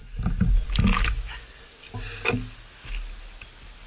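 Wind rumbling on the microphone, with knocks, scrapes and clatters of someone moving over loose rocks close by, loudest about a second in and again past the middle.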